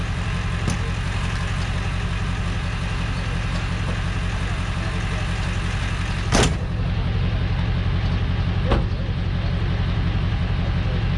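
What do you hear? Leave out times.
Tow truck's engine idling steadily, with a few short knocks over it.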